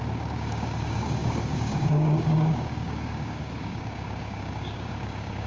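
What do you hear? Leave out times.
Diesel tractor engine running steadily as it drives a hydraulic road-sweeper brush scrubbing along asphalt.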